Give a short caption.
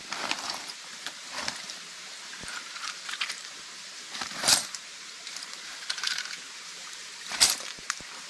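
Freshwater snail shells clicking and clattering as handfuls are scooped off a stream rock and dropped into a plastic bag, with the bag crinkling. There are several separate bursts.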